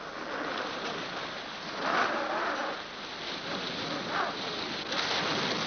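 Stormy wind and sea noise: a steady rush that swells in gusts about two, four and five seconds in.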